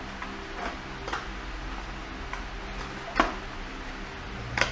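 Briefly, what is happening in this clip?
Small cardboard boxes being handled on a desk: scattered light taps and clicks as the boxes are opened and set down.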